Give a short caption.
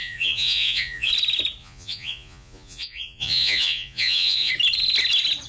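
Tailorbirds (prenjak) calling loudly and excitedly.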